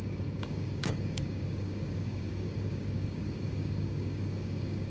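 Steady flight-deck noise of a Boeing 737NG simulator climbing on one engine: a low, even hum of engine and airflow, with one sharp click about a second in.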